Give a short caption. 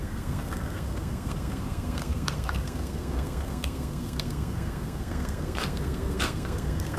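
Close-up chewing and biting of crispy fried chicken nuggets, with scattered crunches of the breaded crust over a steady low hum.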